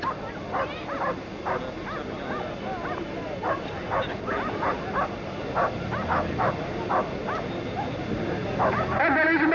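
Greyhounds barking and yelping in many short, overlapping calls, with people's voices mixed in.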